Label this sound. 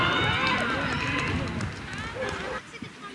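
shouting voices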